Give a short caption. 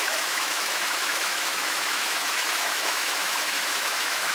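Mountain stream flowing steadily over small rock cascades, a constant even rush of water.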